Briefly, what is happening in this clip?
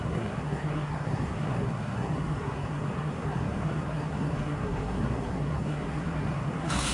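Steady low drone with a hum throughout.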